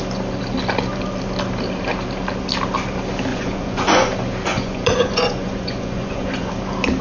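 Close-up chewing of a mouthful of spicy instant noodles, with small wet mouth sounds over a faint steady hum. A louder wet mouth sound comes about four seconds in, and a sharp click about five seconds in.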